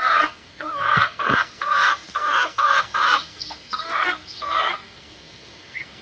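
Chickens clucking: a run of about eight loud, short calls, then a few faint high chirps near the end.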